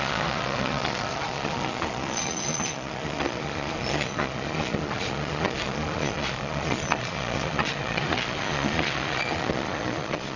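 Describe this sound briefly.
Passenger coaches of a diesel-hauled train rolling past close by, their wheels clicking and clattering over the rail joints.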